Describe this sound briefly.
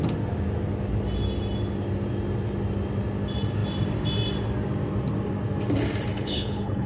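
Industrial single-needle sewing machine running steadily with a constant motor hum while stitching a seam.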